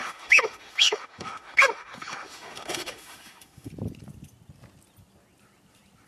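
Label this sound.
dog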